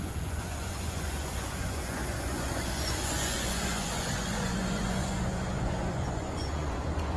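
Diesel engine of an intercity coach running slowly as the bus creeps past at close range, a steady low hum with broad road noise over it, growing a little louder as the rear of the bus goes by.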